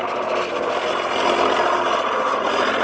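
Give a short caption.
Large radio-controlled scale model MB Trac 1500 tractor running as it pulls a cultivator.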